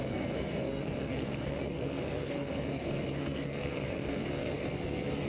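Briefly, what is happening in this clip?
Paramotor (powered paraglider) engine running steadily in flight, its hum wavering slightly, with air rushing past.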